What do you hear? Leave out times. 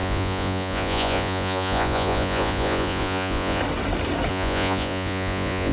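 Plastic bottles and a paper coffee filter being handled on a table: scattered light clicks and crinkles over a steady low hum and hiss.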